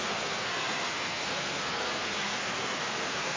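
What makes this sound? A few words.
rain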